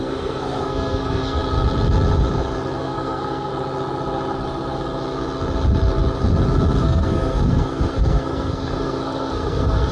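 A fishing boat's engine humming steadily, with strong wind gusting against the microphone in low rumbles several times.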